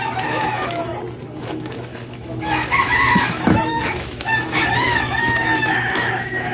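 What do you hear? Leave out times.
Rooster crowing several times.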